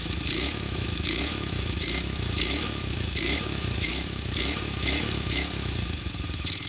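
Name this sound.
motorcycle engine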